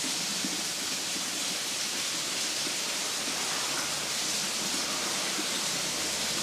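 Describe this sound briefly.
Steady, even rushing hiss.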